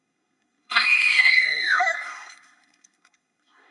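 A person's scream starts suddenly about half a second in. It is high-pitched and held for about a second, then falls sharply in pitch and fades away.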